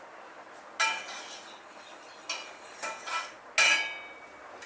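Metal saucepans and lids clinking on a stovetop: a few light clinks, then one louder ringing clang about three and a half seconds in.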